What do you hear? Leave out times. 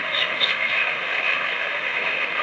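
Diesel engine of heavy earthmoving equipment running steadily at working speed.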